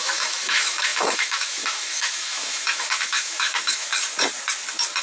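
A metal spatula stirring and scraping around a metal karahi, with irregular knocks against the pan, while shredded chicken, vegetables and spices fry with a steady sizzle.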